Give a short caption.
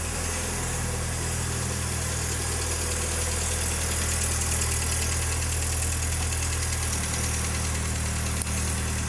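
Morgan sports car engine being started.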